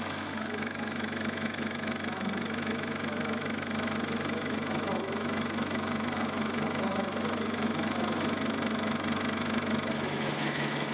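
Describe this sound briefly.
Cinema film projector running: a steady mechanical clatter over a constant motor hum.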